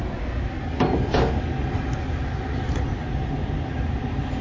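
Steady low rumble with a faint hum over it, and two sharp knocks about a second in, a third of a second apart.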